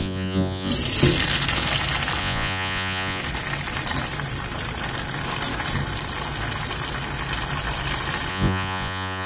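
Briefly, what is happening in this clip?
Food cooking in a pan on the stove: a steady hiss, with a few knocks of utensils against the pan.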